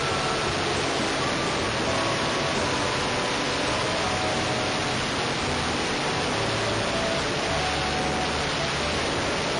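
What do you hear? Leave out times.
Steady, loud rushing noise from a small camera riding on a model plane in flight: wind over the microphone mixed with its O.S. Max .25 LA nitro glow engine running.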